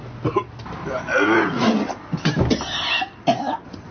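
A man coughing and gagging in rough, strained bursts, retching from the gag reflex after eating something he can barely keep down. The bursts grow loud about a second in.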